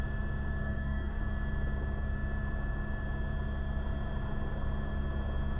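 Helicopter heard from inside its cabin in flight: a steady, heavy rotor and engine drone with a constant high whine above it.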